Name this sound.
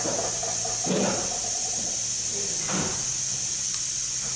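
hiss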